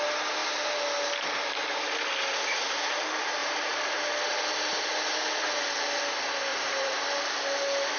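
Komatsu PC200LC hydraulic excavator's diesel engine and hydraulics running steadily under load as it digs with its boom and bucket, with a slightly wavering whine over the engine drone. A few faint scrapes come about one and a half to two and a half seconds in.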